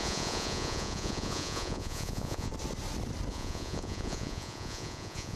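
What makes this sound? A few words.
train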